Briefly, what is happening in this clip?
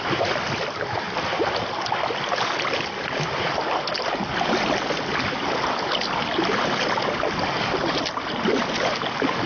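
A kayak being paddled through choppy water: irregular splashes from the paddle and water slapping against the hull.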